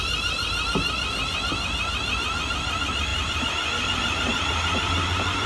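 ScotRail Class 380 electric multiple unit moving off along the platform. Its traction equipment gives a steady, high, slightly warbling whine of several tones together, over a low rumble from the wheels on the rails, with a single click about half a second in.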